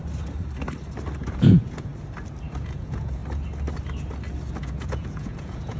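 Small plastic wheels of a toddler's balance bike rattling and clicking over patterned paving tiles, with light shoe scuffs as the child pushes along. A single short, loud thump comes about one and a half seconds in.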